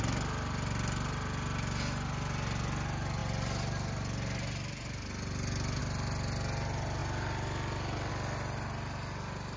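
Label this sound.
lawn tractor engine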